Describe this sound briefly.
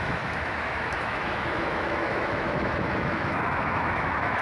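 Steady traffic on a busy main road.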